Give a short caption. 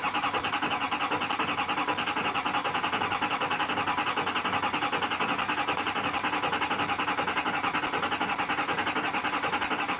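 Duramax diesel V8 cranking over on the starter without firing, in two long spells.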